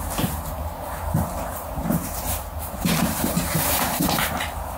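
Kittens' paws tapping and scrabbling on a cardboard box and a wooden floor: scattered faint knocks and scratches, busiest about three to four and a half seconds in.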